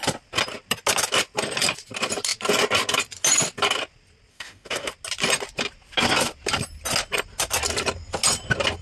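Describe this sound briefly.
Metal cutlery and kitchen utensils clinking and clattering as they are taken out of a kitchen drawer and set down. The clinks are quick and irregular.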